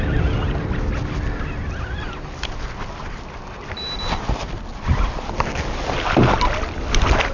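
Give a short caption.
Wind rumbling on the microphone over water lapping at a kayak, with scattered knocks and splashes as a hooked musky is brought alongside and netted.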